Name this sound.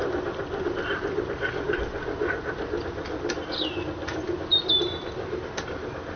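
model train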